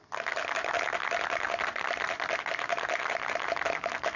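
Aerosol spray paint can shaken hard, its mixing ball rattling in a fast, steady rhythm to mix the paint before spraying. There is a brief break right at the start.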